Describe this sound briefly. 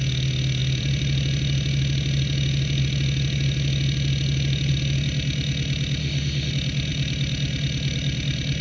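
Conner CP3360 four-platter hard drive running an hdmotion seek test: the head actuator seeks rapidly and rhythmically over the steady, rumbly hum and whine of the spinning platters. The seek rhythm changes a few times as the test moves through its patterns.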